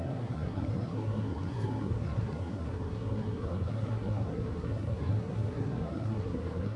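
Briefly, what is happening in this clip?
Steady road noise inside a car cruising at highway speed: a constant low drone of tyres and engine.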